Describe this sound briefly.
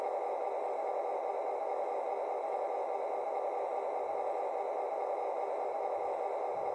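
Lionel model trains running.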